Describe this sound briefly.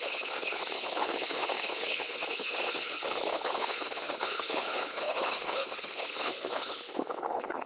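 Small angle grinder with an abrasive disc running against a printed circuit board, a steady high hiss with scraping as it grinds away a burnt, charred patch of the board.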